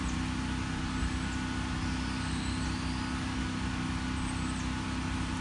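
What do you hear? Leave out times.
Wood-Mizer portable band sawmill running at a steady speed, its engine holding an even hum as the band blade cuts along a log to take off the top slab.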